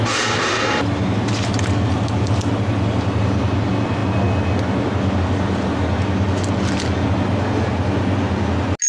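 Steady low hum of a shop's refrigerated display cases and ventilation, with a short burst of noise about half a second in. Near the end the hum cuts off abruptly and a short bright chime rings and fades.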